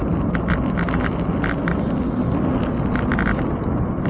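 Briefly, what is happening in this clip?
Bicycle riding along a paved road.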